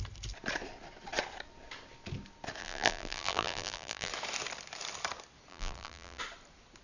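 Rustling and crinkling as a small cardboard box's flap is opened and a pocket radio in a plastic bag is slid out and handled, in a run of short scrapes and clicks.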